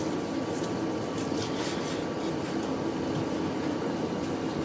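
A kitchen knife slicing a boiled octopus tentacle on a plastic cutting board, with a few faint cutting strokes. These sit under a steady low mechanical hum with a faint high whine.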